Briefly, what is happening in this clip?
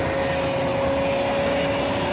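Racing snowmobiles' two-stroke engines running at high revs, several at once, their whine rising and falling in pitch as sleds pass.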